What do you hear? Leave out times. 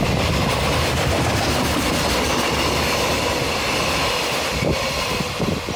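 Container freight wagons rolling past at speed, their wheels knocking over the rail joints in a steady stream of clatter.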